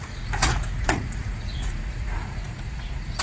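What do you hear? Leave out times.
Cab door handle and latch of a Volvo FH12 truck being worked: a few sharp clicks and clacks.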